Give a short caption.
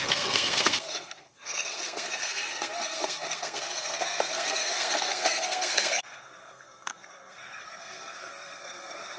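Small electric motors and gears of a radio-controlled model truck whirring, in several shots cut together.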